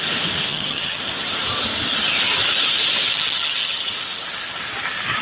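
Sea waves breaking and washing up over a pebble beach, a steady surf hiss that swells about two to three seconds in and eases off again.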